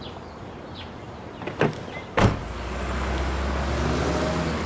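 A car door shuts with a solid thud about two and a half seconds in, just after a sharper click, and then the SUV pulls away with a low engine and tyre rumble that swells over the next second or two.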